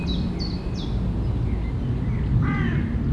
Im Landschaftsschutzgebiet Rumbach. Die Klänge der Vögel und ein Flugzeug quert den Himmel.
In the nature protection zone Rumbachtal. The sounds of birds and a plane crossing the sky.
Projekt - Stadtklang//: Hörorte - topographic field recordings and social ambiences